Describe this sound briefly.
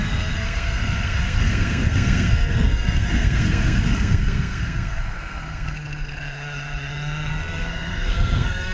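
IAME two-stroke kart engine running at racing speed. Its pitch climbs steadily along each straight and drops back several times as the kart brakes for the corners.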